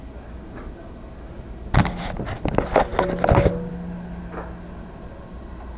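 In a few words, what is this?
tabletop knock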